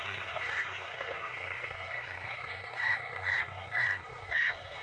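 A crow cawing four times in quick succession, starting about three seconds in, over a steady low hum.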